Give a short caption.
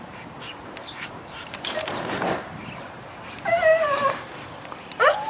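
A pet animal's whining calls.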